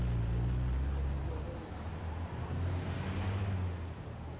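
Steady, low engine rumble of vehicles in street traffic, with a brief rise in road noise about three seconds in.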